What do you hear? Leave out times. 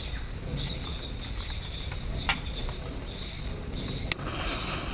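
Rustling and scuffing of rubber boots being pulled off and rubber sandals slipped on over grass, with several sharp clicks, over steady high-pitched insect chirring.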